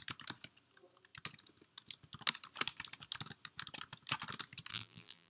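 Computer keyboard typing: a quick run of keystrokes entering an email address, stopping shortly before the end.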